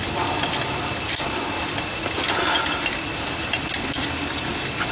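A few faint metallic ticks from an 1/8 inch Allen key and a 14 mm open-ended wrench working on the screw and machined aluminum ball of a phone mount as they are tightened. One clearer tick comes about one and a half seconds in, then three close together near the four-second mark.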